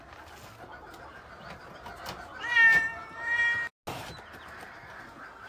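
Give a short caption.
Chickens clucking and calling in wooden poultry pens, with several sharp knocks and clatters from the cages.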